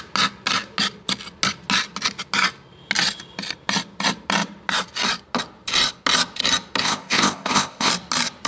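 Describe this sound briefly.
A white plastic scraper dragging through thick, soft freezer frost.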